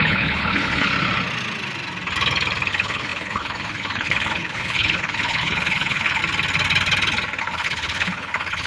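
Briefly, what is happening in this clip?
Sonalika tractor's diesel engine working under load as it pulls a trailed paddy thresher over stubble.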